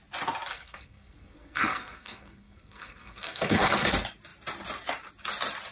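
Packaging being handled: the clear plastic wrapping on a folder crinkles as it is lifted out of foam packing, in several short rustling bursts, loudest about three and a half seconds in.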